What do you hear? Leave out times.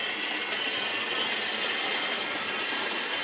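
Narrow-gauge Fairlie double-engine steam locomotive running past with its train, a steady hiss of steam that grows slightly louder.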